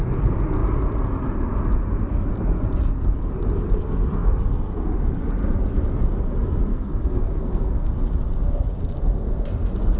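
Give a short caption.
Jet engines of a twin-engine airliner rolling down the runway: a loud, steady rumble with a hiss above it.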